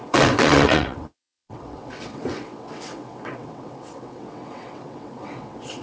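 Two loud knocks in quick succession about half a second in, followed by a few faint light taps.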